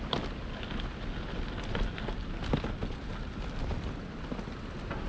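Wind rush on the microphone of a moving bicycle, with tyre rumble and a few sharp rattling knocks as it rides over bumpy grass and dirt.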